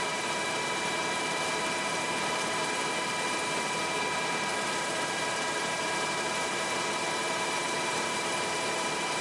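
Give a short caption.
Helicopter engine and rotor noise heard from on board: a steady rushing drone with several steady turbine whine tones, unchanging throughout.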